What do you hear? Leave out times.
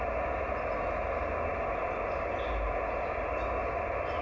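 Steady band-limited hiss of SSB receiver noise from an Icom IC-910H on 432 MHz, the background noise in which the weak moonbounce (EME) signal is being received and decoded by the computer.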